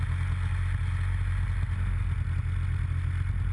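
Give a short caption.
Nitro glow engine of a Big Stik 60 RC airplane running close to the onboard camera while the plane taxis.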